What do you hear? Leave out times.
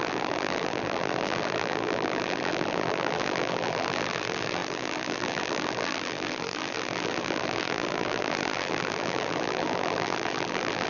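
Freight cars of a fast-moving BNSF manifest train rolling close by across a steel girder bridge: a steady, loud noise of wheels on rail.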